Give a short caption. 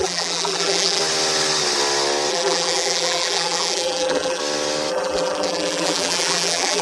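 Speedway motorcycle's single-cylinder methanol-burning engine, heard from a camera on the bike, running hard.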